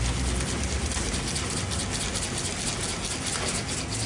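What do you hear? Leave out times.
A thin plastic stick spun fast between the palms in a plastic bowl of cornstarch and water: a steady, scratchy scrubbing made of rapid ticks as the hands rub the stick and it twirls in the thick mixture.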